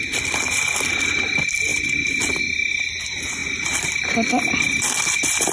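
Footsteps and rustling in dry leaf litter on a woodland floor, over a steady high insect drone. The rustling grows louder about five seconds in.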